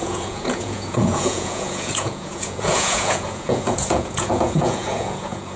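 Eating at a table: chewing, with a series of light irregular knocks, clicks and rustles as the food is handled on a plate, the loudest about a second in and about four seconds in.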